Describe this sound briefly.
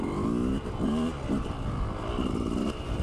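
Two-stroke dirt bike engine heard from the rider's own bike, revving up and down with the throttle as it rides singletrack.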